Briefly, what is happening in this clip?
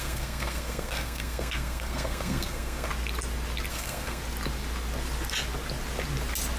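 A baby eating with its fingers from a plastic high-chair tray: small scattered clicks, mouth smacks and chewing, over a steady low hum.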